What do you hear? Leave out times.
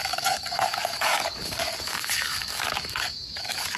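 Dry husk sheaths being torn and peeled off a fresh bamboo shoot by hand: irregular crackling rips and snaps.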